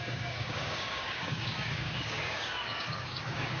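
A basketball being dribbled on a hardwood court over the steady noise of an arena crowd during live play.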